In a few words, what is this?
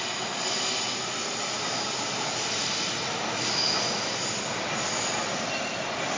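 train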